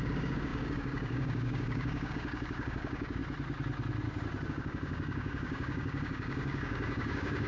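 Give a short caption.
Ducati Multistrada 1200's L-twin engine running at low speed with an even, pulsing beat as the bike rolls slowly in.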